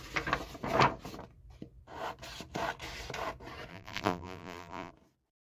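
Quick scratchy rubbing strokes like a pen scribbling on paper, in an irregular run that stops about five seconds in.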